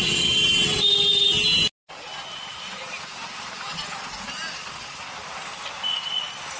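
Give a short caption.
City traffic heard from a motorcycle: engines running with several vehicle horns honking.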